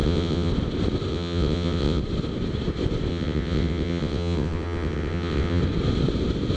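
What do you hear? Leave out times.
Motorcycle riding with its engine running under heavy wind rumble on the bike-mounted camera's microphone.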